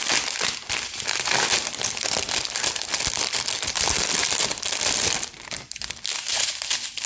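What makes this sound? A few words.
plastic bag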